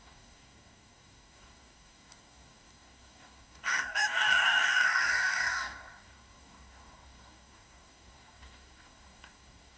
Očová, Slovakia, Mateja Bela Funtíka - o osveti / on enlightenment
Binaural recording made at the birthplace of the proponent of Slovak Enlightenment Matej (Matthias) Bel (1684 – 1749)